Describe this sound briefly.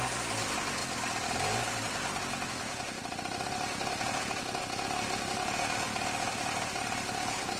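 Small single-cylinder air-cooled engine from a 1942 aircraft auxiliary power unit, running unevenly near idle. It is blipped up in revs and falls back several times.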